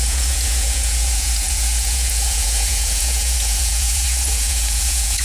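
Liquefied air-duster propellant boiling off in a glass of water as it freezes into ice, giving a steady hiss.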